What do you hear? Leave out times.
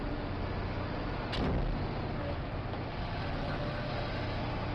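CAT 5130B hydraulic mining shovel's large diesel engine running steadily under load as the machine moves, with steady whining tones over the engine. A few metal clanks cut through.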